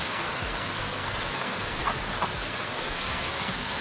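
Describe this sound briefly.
Water cascading down wet rock close by: a steady rushing hiss.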